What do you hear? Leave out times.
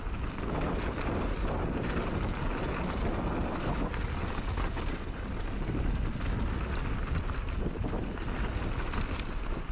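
A mountain bike descending a dirt bike-park trail.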